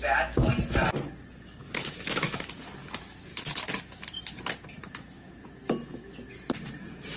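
Plastic spatula clicking, tapping and scraping against a glass mixing bowl as ceviche is stirred and scooped, in a string of short irregular clicks with a sharp knock under half a second in.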